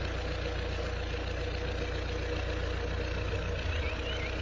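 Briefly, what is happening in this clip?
Toy tractor's drive running steadily with an engine-like idling hum as it turns a belt pulley through its power take-off shaft.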